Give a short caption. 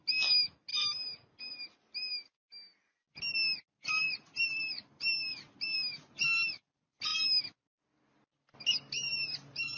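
Mice squeaking.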